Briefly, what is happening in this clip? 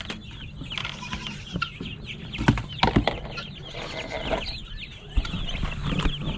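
Many baby chicks peeping rapidly and continuously, the peeps overlapping, with a few short knocks.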